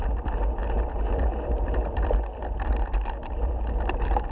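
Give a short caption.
Mountain bike ridden over a bumpy dirt and grass trail, heard from a camera mounted on the bike: heavy wind buffeting on the microphone with constant rattling and knocking from the bike and camera mount over the rough ground.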